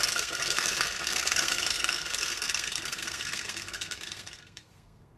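Two dice rattling inside a clear plastic dome dice shaker, a fast, dense clatter that fades out about four and a half seconds in as the dice come to rest.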